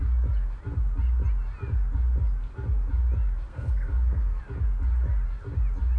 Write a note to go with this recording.
place revisited, it's disappointing, a sound system somewhere nearby is occupying the place, along with the hum of hundreds of people BBQing... (Sony PCM D50, DPA4060)